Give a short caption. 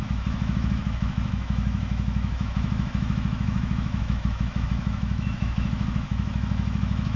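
TVS Ronin motorcycle's single-cylinder engine catching and idling steadily, heard up close from a handlebar-mounted camera.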